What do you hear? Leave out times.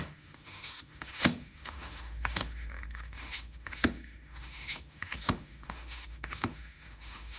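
Matte-finish tarot cards dealt one at a time onto a pile on a wooden table.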